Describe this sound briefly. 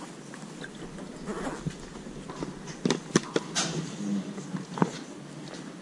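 Footsteps on stone paving in a narrow alley over a low street background.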